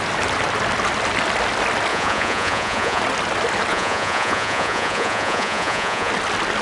Chem. des Marmillons, Aix-les-Bains, France - Glousglous
Sur une pierre dans le lit du Sierroz au plus bas.
France métropolitaine, France, 31 July